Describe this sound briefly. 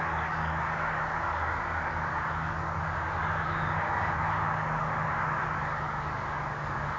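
Pacific National NR class diesel-electric locomotives approaching with a freight train, their engines a steady low drone.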